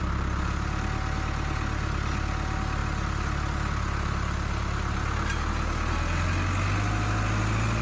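International tractor's diesel engine running steadily at low revs, its note lifting slightly about six seconds in while the front loader sets down a log box and the tractor backs away.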